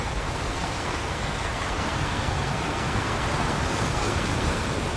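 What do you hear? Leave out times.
Ocean surf: a steady wash of waves.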